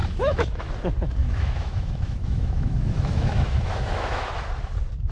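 Wind buffeting an action camera's microphone while skiing downhill at speed, a heavy steady rumble, with the hiss of skis sliding and scraping on groomed snow that swells about three and a half seconds in.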